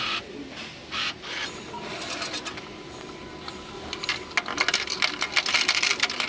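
Self-checkout machine's mechanisms whirring in short bursts, then a rapid clatter of clicks over the last few seconds as the coin dispenser drops change into the coin cup.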